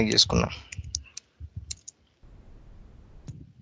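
A few separate computer keyboard keystrokes clicking, typing a few characters: a quick cluster about a second in, another near two seconds, and a last one shortly before the end.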